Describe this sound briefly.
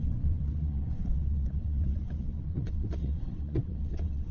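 Steady road rumble inside a moving car's cabin.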